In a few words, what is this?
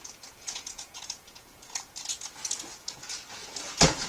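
snack packaging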